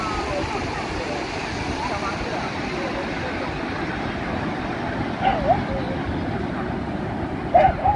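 Busy beach ambience: a steady rush of surf and wind under the distant chatter and calls of many beachgoers, with louder shouts a little past halfway and again at the end.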